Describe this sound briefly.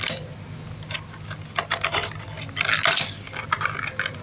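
A cardboard retail box and its clear plastic insert being cut and pried open by hand: scattered scratching, clicking and rustling of cardboard and plastic.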